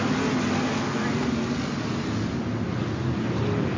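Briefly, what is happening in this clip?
A field of 305 sprint cars' V8 engines racing around a dirt oval: a loud, continuous engine note that wavers in pitch as the cars lap.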